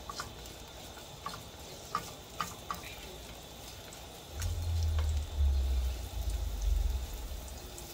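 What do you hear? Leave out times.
Chopped garlic sizzling faintly in oil in a nonstick frying pan while a silicone spatula stirs, scrapes and taps the pan.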